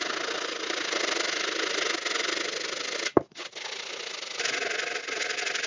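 Hand sanding of a wooden seat's edge with a round abrasive pad: a steady scratchy rubbing of grit on wood, breaking off for a moment a little past halfway with a short click.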